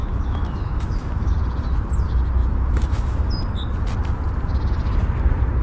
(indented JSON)
{
  "title": "drava areas, melje - intimate squeakers",
  "date": "2015-03-29 13:10:00",
  "latitude": "46.55",
  "longitude": "15.69",
  "timezone": "Europe/Ljubljana"
}